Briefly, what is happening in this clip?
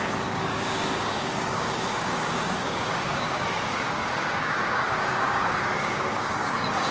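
Jet engines of a four-engine Airbus A340 airliner on final approach with its gear down.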